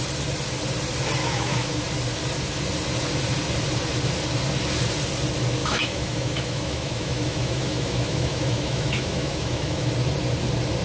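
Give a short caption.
Garlic, chilies and shrimp sizzling in a hot nonstick wok as a reddish sauce is poured in.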